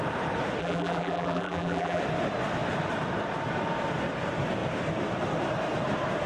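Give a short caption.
Large football-stadium crowd chanting and singing together, a steady, dense roar of many voices with drawn-out sung notes that rise and fall slightly.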